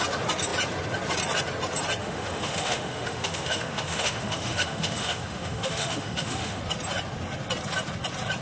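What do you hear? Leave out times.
Kubota combine harvester at work in a paddy rice field: a steady engine and machinery noise with many irregular clinks and clatters from the running machine.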